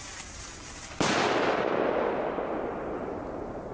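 A firework rocket from a Nico 'Heroes of Fire' rocket set bursting in the air: one sharp bang about a second in, its echo fading away slowly.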